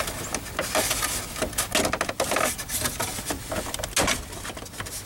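Hard plastic upper steering-column shroud of a 1996 Chevrolet Suburban being forced out from under the steering wheel edge: a run of irregular clicks, creaks and sharp cracks, the loudest a little past halfway. The cracking sounds like the plastic is breaking, though the damage is less than it sounds.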